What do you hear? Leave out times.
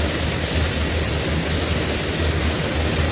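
Air-fed gravity-feed paint spray gun hissing steadily as it sprays paint onto car body panels, over a steady low hum. The hiss drops out briefly a few times.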